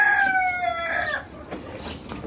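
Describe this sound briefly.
A mixed flock of native chickens clucking throughout.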